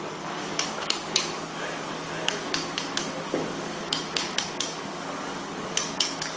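Sharp light clicks in quick groups of three or four, repeated four times: a finger flicking a plastic syringe barrel with its needle in an inverted vial, to knock air bubbles up out of the drawn dose.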